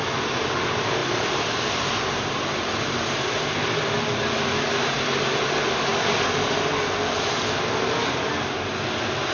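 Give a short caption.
A field of crate late model dirt race cars lapping the track together, their V8 engines at racing speed blending into loud, continuous engine noise that swells a little as the pack passes.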